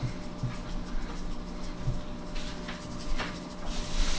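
Salt shaken from a shaker onto raw pork chops in a pan: a few light shakes.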